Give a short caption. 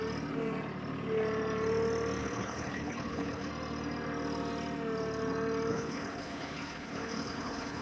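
Engine of a TYM T264 compact tractor, a three-cylinder diesel, running steadily as it pulls a seed planter.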